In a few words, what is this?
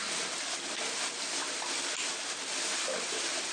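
splashing water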